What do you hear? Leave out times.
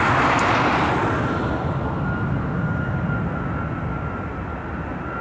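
Boeing 757-200 jet airliner on final approach with its gear down.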